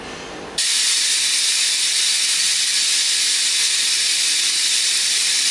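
Pulse hot-press flex-cable bonding machine letting out a steady hiss of compressed air near the end of its bonding cycle. The hiss starts abruptly about a second in, holds steady for about five seconds and cuts off just before the end.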